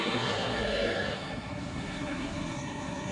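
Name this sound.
siren, helicopter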